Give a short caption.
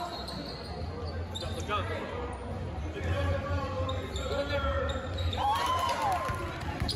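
Basketball being dribbled on a hardwood gym floor during live play, mixed with indistinct shouts from players and spectators.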